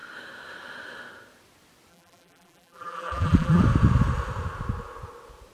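A woman's slow deep breath: a soft inhale of about a second and a half, a pause, then a longer, louder exhale with a low rumble.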